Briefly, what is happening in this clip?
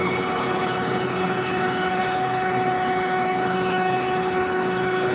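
Asphalt paver working with a bottom-unloading asphalt trailer feeding its hopper: heavy diesel machinery running steadily, a constant drone with several steady whining tones held throughout.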